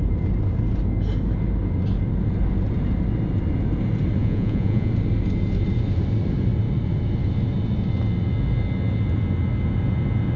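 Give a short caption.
Airliner's jet engines at takeoff power heard from inside the cabin, through the takeoff roll and the climb just after liftoff.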